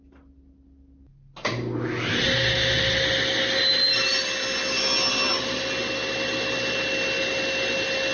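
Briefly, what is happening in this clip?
A few sharp clicks and knocks.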